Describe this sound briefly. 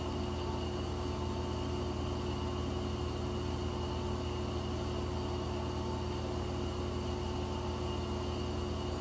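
Steady low machine hum with an even hiss and a few faint held tones, unchanging throughout: background room tone.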